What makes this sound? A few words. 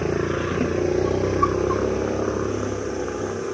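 traffic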